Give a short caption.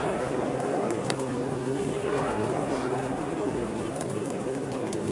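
Steady machine hum made of several steady low tones, under an even hiss.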